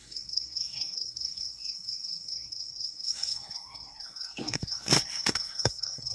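A cricket chirping: a faint, high-pitched trill of quick, even pulses that starts just under half a second in and keeps going. A few sharp knocks come about four and a half to five and a half seconds in.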